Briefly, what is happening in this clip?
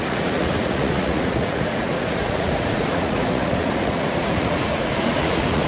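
Steady rush of sea surf breaking and washing up the sand, with wind buffeting the microphone.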